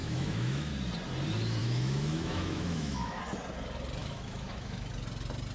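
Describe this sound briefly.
Off-road 4x4 engine revving up and down again and again, its pitch rising and falling in repeated surges, as the vehicle is worked over a rocky trail.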